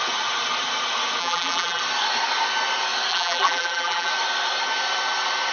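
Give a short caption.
Handheld hair dryer blowing steadily.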